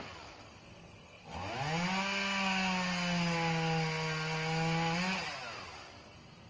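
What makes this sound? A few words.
chainsaw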